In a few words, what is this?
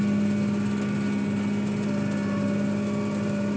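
tractor engine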